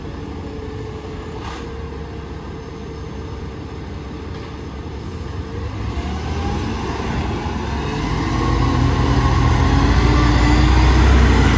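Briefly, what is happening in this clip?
Garbage truck engine running.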